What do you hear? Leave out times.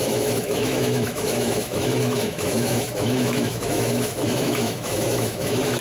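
Electrolux LQ11 Turbo Flex top-loading washing machine agitating: its motor hum pulses in a quick, steady rhythm as the agitator swings back and forth.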